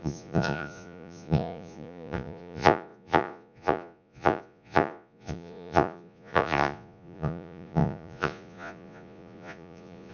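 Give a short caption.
Chef's knife chopping raw pumpkin on a cutting board.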